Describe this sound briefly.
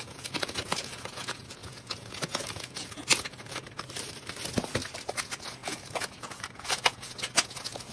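Corrugated polypropylene board being folded and handled as a knock-down pet carrier is assembled: irregular clicks, crackles and scrapes of the plastic sheet and its tabs, over a faint steady low hum.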